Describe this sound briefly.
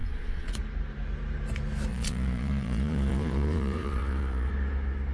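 Steady low rumble inside a parked car's cabin.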